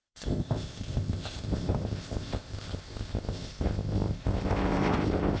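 Water splashing up around a flooded drain cover as a child jumps up and down on it, a series of sharp splashes with each landing that run together into a continuous spray about halfway through. Heavy wind buffeting on the microphone underneath.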